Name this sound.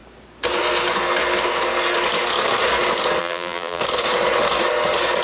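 hand mixer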